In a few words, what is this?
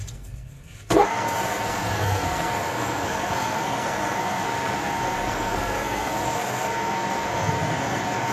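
lathe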